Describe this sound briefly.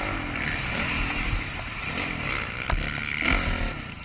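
Motocross dirt bike engine revving hard and easing off over and over as the throttle is worked around the track, its pitch rising and falling with each pull, over heavy wind buffeting on the microphone.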